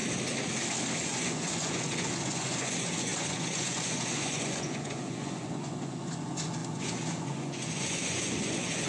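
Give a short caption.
Backhoe loader's diesel engine running while its arm crushes and pushes over a corrugated metal-sheet and timber shed, with crunching, scraping and clattering of the sheets and occasional sharp bangs.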